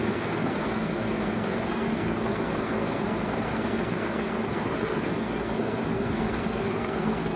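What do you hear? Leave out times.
Rescue helicopter hovering overhead, its rotor and turbine running loud and steady without a break.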